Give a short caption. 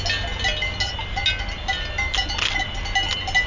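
Cowbells on grazing cows ringing and clanking continuously, many bells at once, with sharper clanks now and then over a steady low rumble.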